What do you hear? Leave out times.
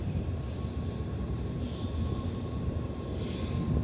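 N700 series Shinkansen train departing and picking up speed, its cars rolling past with a steady rumble and hiss. A faint steady high tone is held through most of it.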